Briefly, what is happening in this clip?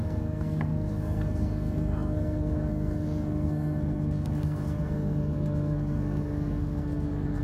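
Class 172 Turbostar diesel multiple unit under way, heard from inside the passenger saloon. Its underfloor diesel engine and transmission give a steady drone with a few held tones over a continuous running rumble.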